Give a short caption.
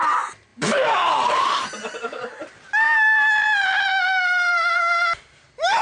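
A person screaming, loud and shrill: four screams.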